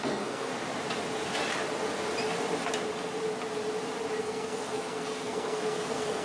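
Steady hum of kitchen equipment with one constant tone, with a few light metallic clinks from a baking tray and wire rack being handled.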